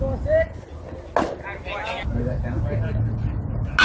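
Spectators chatter, broken by one sharp crack about one and a half seconds in. At the very end a metal baseball bat strikes the ball with a short ringing ping, a good hit.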